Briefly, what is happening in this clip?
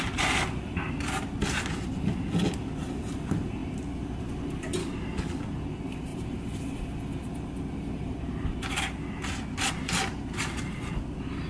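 Dry pinto beans clicking and rattling as a hand sweeps and picks through them on a plastic cutting board, sorting out stones.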